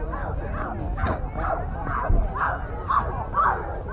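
A small dog yapping in a quick series of short, high barks, about two a second, the loudest ones in the second half.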